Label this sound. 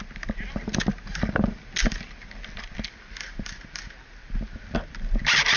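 airsoft gun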